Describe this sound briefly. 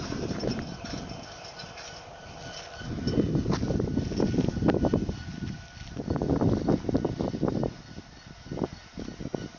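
Freight train of hopper cars rolling slowly on the rails during switching.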